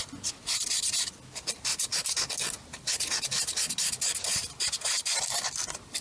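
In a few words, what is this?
sandpaper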